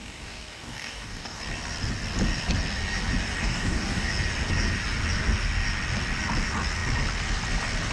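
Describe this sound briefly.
Wind buffeting the microphone and mountain-bike tyres rolling over a dirt trail, with small rattles and knocks from the bike over the bumps.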